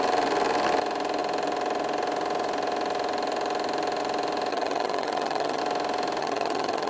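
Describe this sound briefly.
Steady mechanical whirr of a home-movie film projector running, with a constant hum.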